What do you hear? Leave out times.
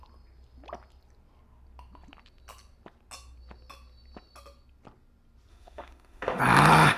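Close-miked soft chewing and wet mouth clicks.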